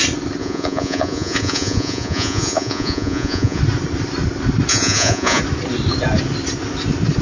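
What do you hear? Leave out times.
Steady low mechanical hum with scattered metal clinks and knocks from small engine parts being handled.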